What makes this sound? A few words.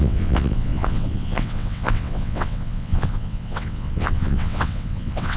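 footsteps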